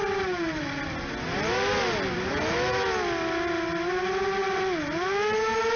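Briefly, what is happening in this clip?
ImmersionRC Vortex 250 Pro racing quadcopter's brushless motors and propellers whining as heard on board. The pitch rises and falls with the throttle.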